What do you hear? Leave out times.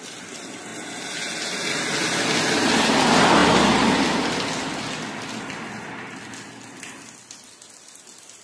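Steady rain falling, with the patter of many drops on a surface.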